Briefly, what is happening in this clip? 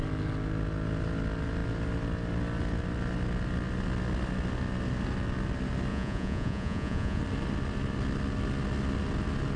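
Yamaha XSR700's 689 cc parallel-twin engine, fitted with a Yoshimura exhaust, running hard under acceleration.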